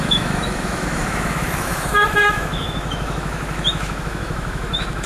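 Motorcycle engine running at low speed in slow traffic, with a vehicle horn giving a short double honk about two seconds in, the loudest sound.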